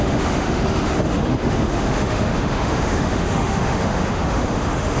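Steady rush of wind and road noise from a car being driven, with wind blowing over the microphone.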